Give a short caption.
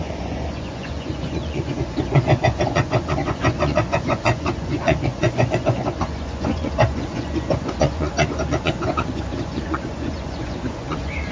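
Piglets smacking and chewing at wet ground-corn mash in a plastic feed tray.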